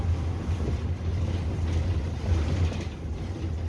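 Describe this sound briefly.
Inside a Volkswagen 17-230 EOD city bus under way: the engine's steady low drone, with frequent knocks and rattles from the body over the road.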